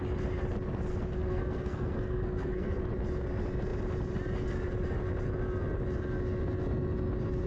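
Bass boat's outboard motor running under way, a steady whine over the rush of water and wind.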